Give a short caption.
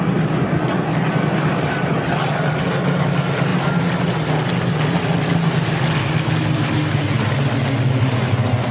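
Spitfires' Rolls-Royce V12 piston engines droning overhead in formation, the pitch slowly falling as the aircraft pass.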